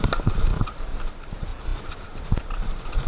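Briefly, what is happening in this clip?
Mountain bike clattering down a rough dirt trail: irregular knocks and thuds from the wheels, suspension and chain as it hits bumps and roots, a few sharp hits louder than the rest.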